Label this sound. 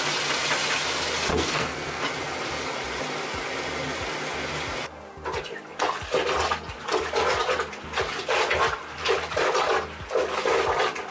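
faucet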